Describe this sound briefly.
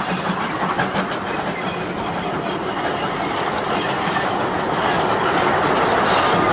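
Beyer, Peacock-built steam locomotive W22 hauling a passenger train past, growing louder as it draws near.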